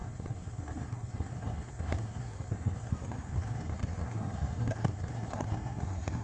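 Small motorcycle engine running steadily as the bike rolls downhill over a rough dirt track, with a few sharp knocks and rattles along the way.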